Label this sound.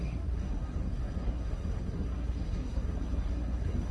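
electric locomotive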